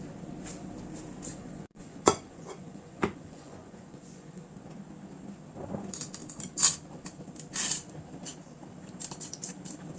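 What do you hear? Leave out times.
Chana dal grains tipped and dropped by hand into an empty pressure cooker, giving a faint scattered patter and rustle of grains, after a few light knocks as the glass bowl and cooker are handled.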